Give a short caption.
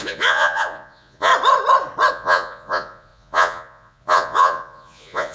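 A dog barking loudly and repeatedly, about eight or nine sharp barks. They come singly.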